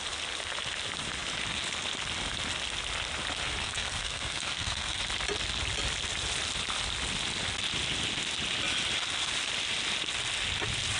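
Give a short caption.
Beef, fried potatoes and freshly added sliced onion sizzling in a large pan over a wood fire: a steady frying hiss with scattered sharp pops and crackles.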